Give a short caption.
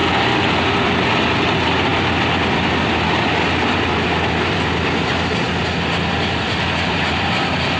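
Swaraj combine harvester running steadily as it cuts and threshes rice: its diesel engine and threshing machinery make a loud, constant mechanical din.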